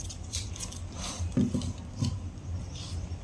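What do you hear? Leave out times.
Plastic packaging crinkling and rustling in short, irregular bursts as small plastic jelly cups are pulled from a plastic bag and set down on a plate, with a low steady hum underneath.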